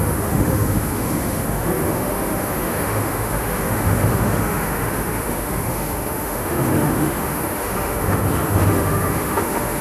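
Steady low drone of industrial machinery on a factory floor, with a few faint metallic clinks near the end.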